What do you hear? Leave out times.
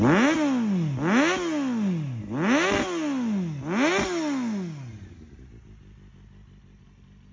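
2012 Kawasaki Z800's inline-four engine revved through an Akrapovic slip-on exhaust.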